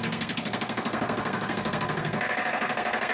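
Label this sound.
power hammer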